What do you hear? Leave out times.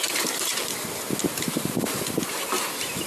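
A Great Dane and a small terrier play-fighting: short, rough growls and mouthing noises in uneven bursts, with scattered sharp clicks.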